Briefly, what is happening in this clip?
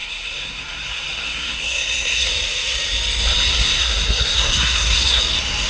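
Zip-line trolley pulleys running along the steel cable.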